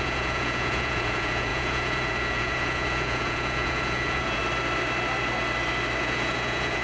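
Heavy engine running steadily, a constant low drone with a steady high whine over it.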